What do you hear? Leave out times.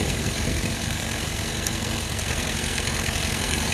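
A Toyota Land Cruiser FJ45's inline-six petrol engine running steadily on a jump start after 25 years standing.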